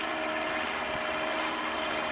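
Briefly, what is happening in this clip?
Paramotor engine and propeller running at steady speed, a continuous drone.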